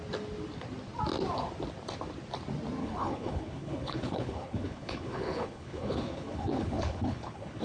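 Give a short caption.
Close-up eating sounds: a person chewing a mouthful of rice and fried food, with small wet clicks and a few louder bites.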